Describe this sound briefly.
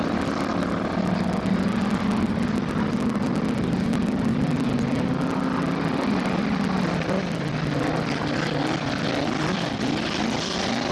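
Racing car engines on a dirt autocross course, running hard with the pitch stepping up and down as they accelerate and lift.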